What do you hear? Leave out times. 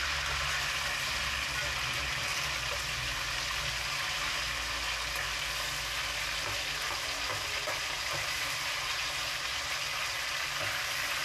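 Chicken pieces frying in hot oil in a stainless steel pan, sizzling steadily.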